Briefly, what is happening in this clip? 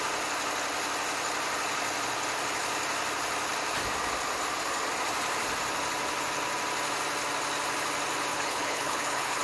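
Mack concrete pump truck's diesel engine running steadily.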